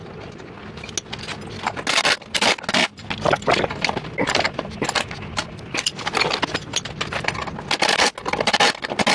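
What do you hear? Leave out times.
Steel bolts, washers and nuts being fitted into a flail mulcher's bearing carrier with a 19 mm socket and open-end wrench.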